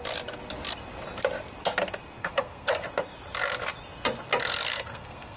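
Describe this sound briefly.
Hand ratchet wrench clicking in short, irregular strokes, about ten in all, as bolts are run in to fasten a mower deck's plastic belt cover.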